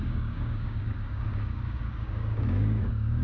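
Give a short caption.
Benelli motorcycle engine running steadily while riding, with the steady rush of road and wind noise.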